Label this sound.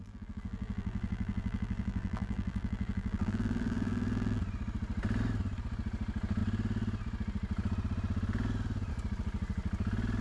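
small engine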